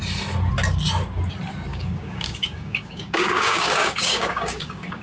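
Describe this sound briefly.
A man chewing a mouthful of mie tek-tek fried noodles, with small handling clicks.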